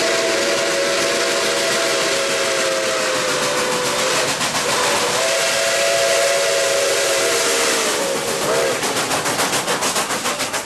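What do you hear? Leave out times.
Nickel Plate Road 765, a 2-8-4 Berkshire steam locomotive, blowing its chime whistle several notes at once in a series of blasts.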